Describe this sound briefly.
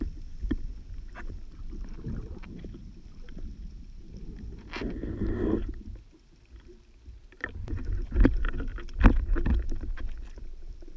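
Underwater sound heard through a GoPro housing.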